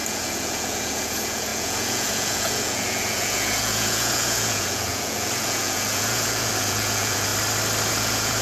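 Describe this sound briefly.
A Jeep's engine running at low revs as it crawls over rock ledges.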